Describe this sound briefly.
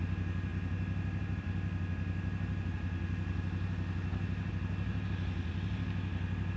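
Quad (ATV) engine running at a steady speed.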